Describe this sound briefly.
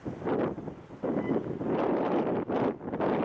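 Wind buffeting the microphone, a loud rough rushing that comes in gusts and drops away again and again.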